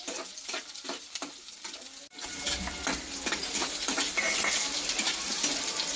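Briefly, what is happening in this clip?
Steel spatula scraping and tapping in an iron kadhai while sliced onions fry in oil, with a sizzle under the strokes.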